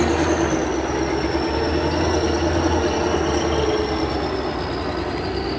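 Heavy diesel engine of a Kirovets K-700-series articulated tractor running hard under load as it climbs a dirt slope. It makes a steady low drone, with a high whine that slowly sinks and then rises again near the end.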